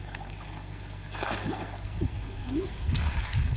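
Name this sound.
wading water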